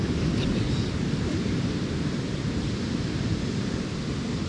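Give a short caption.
Steady rush of wind buffeting the microphone over the wash of ocean surf.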